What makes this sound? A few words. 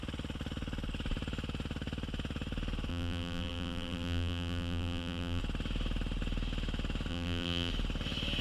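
motorcycle engine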